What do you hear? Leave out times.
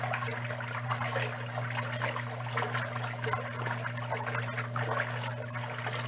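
Arno Lavete Intense Delicate semiautomatic top-load washer in its final agitation, churning a duvet and blanket in water: a steady rush of swirling water over the constant low hum of the machine's motor.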